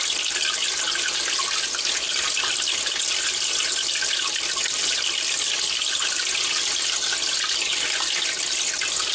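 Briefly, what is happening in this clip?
Aquarium water circulating.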